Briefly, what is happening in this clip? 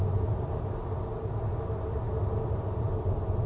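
Steady low rumble of a car's road and engine noise, picked up inside the cabin by a dashcam, with a steady drone in the midrange.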